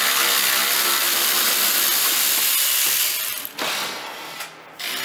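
Cordless drill-driver running for about four seconds, then a shorter run about three and a half seconds in.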